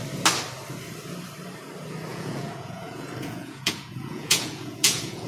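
Sharp clicks or knocks about half a second apart: two near the start, a pause, then four more in the last two seconds. A low steady hum runs underneath.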